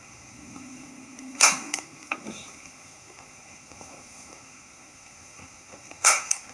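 Stiff black cardboard planner packaging being handled: a sharp snap or slap about one and a half seconds in, and a quick double snap near the end, with quiet handling between.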